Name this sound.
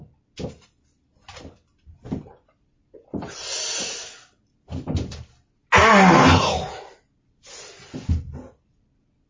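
human voice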